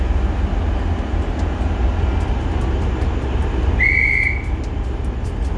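Diesel railcar idling at a platform with a steady low rumble. About three and a half seconds in, a single high, steady tone sounds for about half a second.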